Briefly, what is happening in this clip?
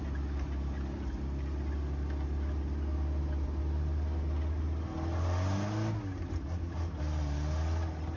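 Land Rover Series 3's 2.25-litre four-cylinder petrol engine running steadily under load, heard from inside the cab.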